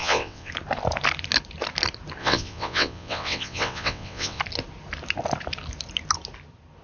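Close-miked chewing of spicy seblak with flat rice noodles and meatballs: wet, sticky mouth clicks and squelches coming in quick irregular ticks. The sound drops away briefly near the end.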